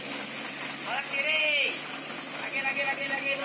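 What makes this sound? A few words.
truck engine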